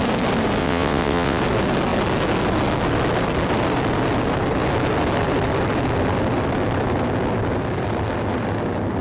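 Paektusan-1 rocket lifting off: the steady roar of its engine exhaust, a deep rumble through to hiss, unbroken and even in level.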